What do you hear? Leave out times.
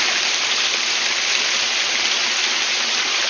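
Waterfall pouring into a pool: a steady, bright rush of falling water with little low rumble, unchanging throughout.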